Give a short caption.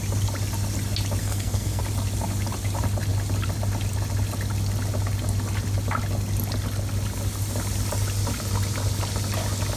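Breaded food deep-frying in hot oil: a steady sizzling hiss with many small scattered crackles and pops, over a steady low hum.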